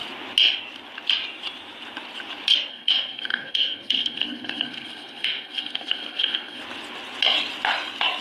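Steel spoon stirring a thick gram-flour and semolina batter in a stainless steel bowl, with a soft scraping and sharp clinks of spoon on bowl at irregular intervals. The batter is still too thick at this point.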